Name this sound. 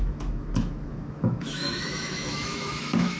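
electric screwdriver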